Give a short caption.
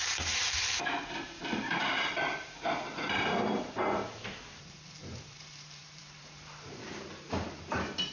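Sliced mushrooms frying in a cast-iron skillet, sizzling, with a spatula stirring and knocking against the pan.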